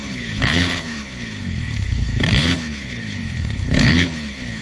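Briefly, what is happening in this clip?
A 2005 Suzuki DRZ400SM's single-cylinder four-stroke engine, just fitted with a rebuilt FCR39 carburettor and FMF Powercore 2 muffler, idling.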